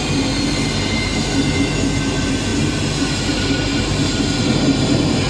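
Stainless-steel mesh drum of a dry-cleaning machine turning with chili peppers inside: a steady mechanical running noise with a low hum.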